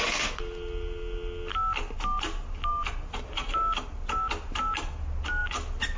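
A telephone's steady dial tone, broken by a click near the start, stops a little under two seconds in. About nine touch-tone key beeps follow, unevenly spaced, as a number is dialed.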